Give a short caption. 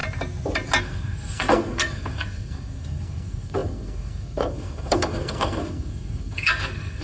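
A long ratchet bar working a seized NOx sensor out of a diesel exhaust pipe. Irregular clicks and short scrapes of metal on metal, over a steady low hum. The sensor's thread is tight, so it has to be turned out a few turns with the bar rather than by hand.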